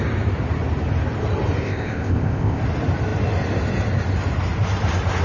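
Double-stack container well cars of a Florida East Coast Railway freight train rolling past: a steady rumble of steel wheels on rail with a low drone underneath. A brighter hiss comes in near the end.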